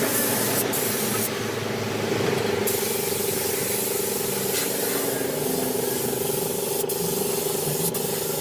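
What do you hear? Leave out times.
Paint spray gun hissing as it sprays a combine harvester, breaking off briefly a few times, over a steady hum.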